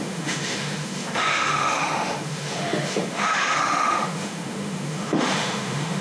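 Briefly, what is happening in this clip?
A weightlifter breathing hard as he sets up over a heavy barbell.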